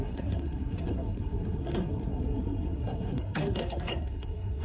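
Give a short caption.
Trailer safety chains and hitch hardware clinking and rattling against a steady low rumble.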